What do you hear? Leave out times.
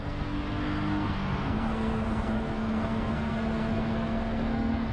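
Onboard sound of a BMW E36 Spec3 race car's straight-six at racing speed, heard from the cockpit.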